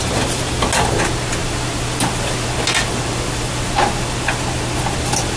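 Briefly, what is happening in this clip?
Small irregular metal clicks and scrapes of pliers working the clamping nut on a soldering station's front-panel potentiometer to loosen it.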